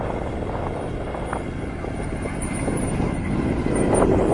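A 4WD ute towing a hybrid caravan drives across soft sand. Its engine and tyres make a steady low sound that grows louder about four seconds in as the rig draws close.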